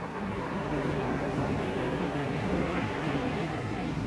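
Ocean surf breaking on a sandy beach, the wash of a wave swelling and then easing off.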